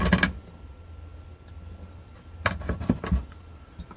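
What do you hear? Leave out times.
Glass cutter wheel scoring a glass bottle as the bottle is rolled against it in a wooden jig.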